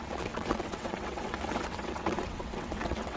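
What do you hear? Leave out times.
Heavy rain falling steadily: an even hiss dense with the ticks of many close drops.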